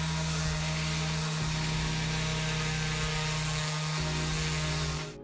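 Parkside random orbital sander running on a hardwood (mahogany) board with a 60-grit disc, a steady motor hum under the hiss of the paper on the wood. The sound cuts off suddenly near the end.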